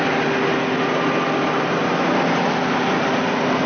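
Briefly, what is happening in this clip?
Volvo FH16 700 heavy-haulage prime mover, with its 16-litre six-cylinder diesel, hauling a CAT 793F mining dump truck on a multi-axle trailer past at close range: a steady, loud rush of diesel engine and tyre noise with passing traffic.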